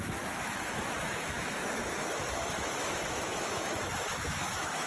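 Rushing mountain river, a steady even noise of water, with wind buffeting the microphone now and then.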